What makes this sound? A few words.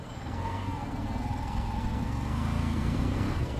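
motorcycle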